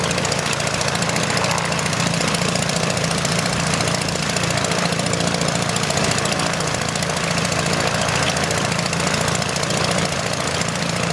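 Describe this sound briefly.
Piston engine of a replica Port Victoria PV8 Eastchurch Kitten WW1 naval fighter running steadily at idle.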